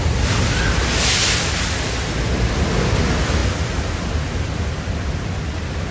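Heavy ground-swell waves crashing against a harbour breakwater and sea wall: a steady wash of breaking surf, with a louder hiss of spray about a second in.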